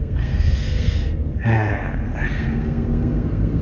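Steady low rumble of a moving sleeper bus heard from inside its passenger cabin. About half a second in comes a short breathy rush of noise, and near two seconds a brief falling breathy sound.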